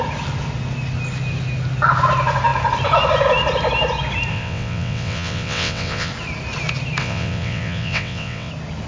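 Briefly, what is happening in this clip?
Wild turkey gobbling.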